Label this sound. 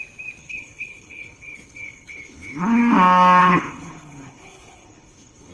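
livestock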